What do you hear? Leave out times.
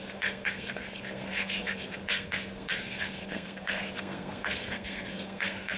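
Chalk tapping and scratching on a chalkboard as words are written in cursive, a quick irregular run of sharp taps. A faint steady low hum lies underneath.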